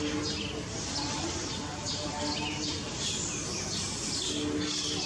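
Animal calls: a run of short, high chirps, a few each second, with longer, steady, lower-pitched calls near the end.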